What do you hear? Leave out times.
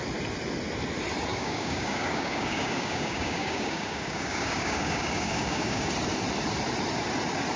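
Ocean surf washing onto a sandy beach, with wind on the microphone.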